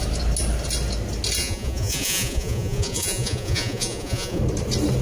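Small metal clicks and scrapes of a screwdriver, screw and metal handle bracket being fitted at the rim of a stone-coated nonstick frying pan, with a short scrape a little before the middle and a louder clink about three seconds in.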